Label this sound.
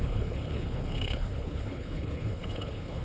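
chairlift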